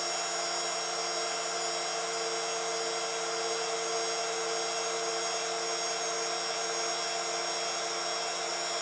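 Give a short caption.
FDM 3D printer (Protomaker Black Sprint) running: its stepper motors whine in changing pitches as the print head moves.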